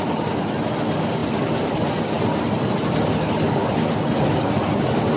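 1000 mm high-speed flexographic printing press running: a steady mechanical hum and whir with no change in speed.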